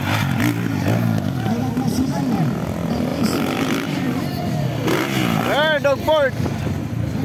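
Motocross dirt bike engines revving up and down as the bikes race over the dirt track. A loudspeaker announcer's voice cuts in briefly about five and a half seconds in.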